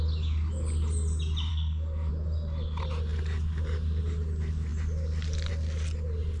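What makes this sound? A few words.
dog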